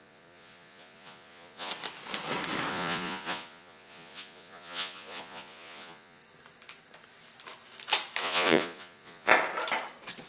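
Packing tape on a cardboard box being cut with a small knife and pulled off, with the cardboard scraping and crackling, in several separate bursts of noise, the longest about one and a half seconds in.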